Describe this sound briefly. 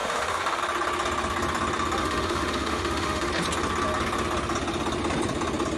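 Swaraj tractor's diesel engine running while the tractor drives off, heard close up from the driver's seat.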